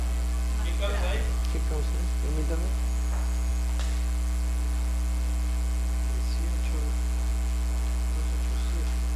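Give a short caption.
Steady electrical mains hum with a stack of overtones, loud and unchanging on the audio feed.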